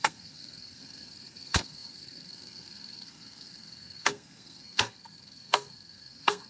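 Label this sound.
knocking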